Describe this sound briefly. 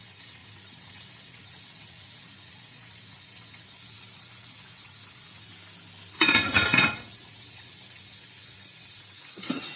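Steady sizzle of potato chunks frying in oil next to a simmering pot of rice.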